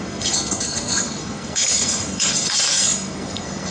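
Metal bar spoon stirring a drink in a tall glass, clinking against the glass a few times with a high ringing note; the loudest clinks come in the middle.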